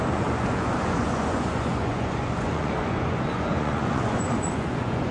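Steady city street traffic noise: car engines and tyres blending into a constant din.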